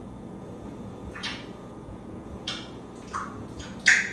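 An African grey parrot making a handful of short, wet-sounding clicks and hisses spaced about a second or less apart, the loudest about four seconds in.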